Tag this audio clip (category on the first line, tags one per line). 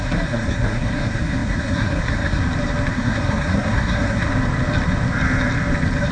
Soundscapes > Nature
weather-data
Dendrophone
natural-soundscape
data-to-sound
sound-installation
soundscape
artistic-intervention
raspberry-pi
field-recording
modified-soundscape
nature
alice-holt-forest
phenological-recording